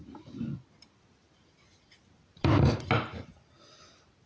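Hultafors axe being handled and set against a wooden tabletop: soft rubbing and shifting at first, then a quick cluster of loud wooden knocks about two and a half seconds in.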